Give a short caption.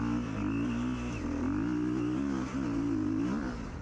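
Motorcycle engine revving up and down again and again.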